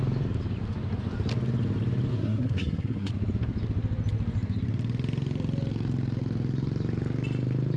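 Motorcycle of a motorcycle-sidecar tricycle, its engine idling steadily, with a few light clicks over it.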